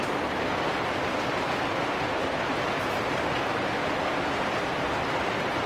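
Steady rain falling on corrugated metal roofs and a wet lane, an even hiss with a few sharper drop ticks.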